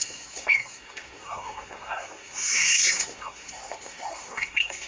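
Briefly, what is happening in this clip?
Fowl clucking and calling.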